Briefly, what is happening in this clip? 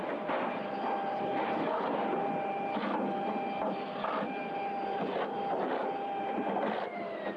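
Car assembly-line factory noise: machinery running continuously with frequent metallic clanks and knocks.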